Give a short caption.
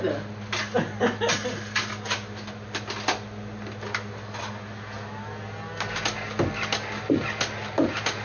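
Irregular sharp clicks and knocks of a Nerf battle: blasters being primed and fired, and foam darts hitting furniture and boxes.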